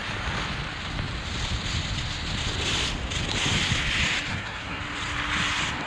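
Wind rushing and buffeting over the microphone at skiing speed, with the hiss of skis carving on groomed snow swelling twice as turns are made.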